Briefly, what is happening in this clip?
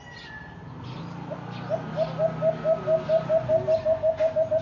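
Rooster crowing, one long call dipping slightly in pitch.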